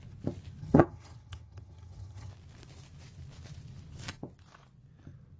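Handling sounds of food packaging and a bowl: a few sharp knocks about half a second in, soft rustling of a plastic pouch, and a sharp crackle of packaging a little past three and a half seconds in.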